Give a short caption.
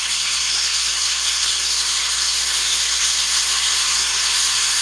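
A small handheld rotary tool running, its bit grinding out the opening in the base of a tiny model hose nozzle.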